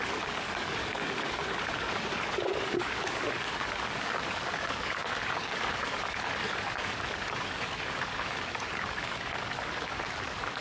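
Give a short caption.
Steady rain falling.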